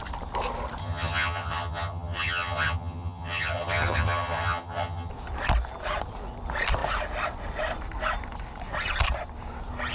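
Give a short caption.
Clothing and arm rubbing and bumping against a chest-mounted GoPro: a rustling scrape broken by several sharp knocks.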